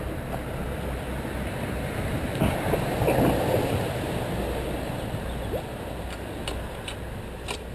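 A carp swirling and splashing at the lake surface, a short burst of splashing about two and a half seconds in over steady outdoor background noise, with a few faint clicks afterwards.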